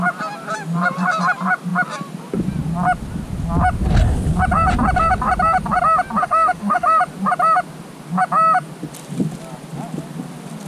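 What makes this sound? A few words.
goose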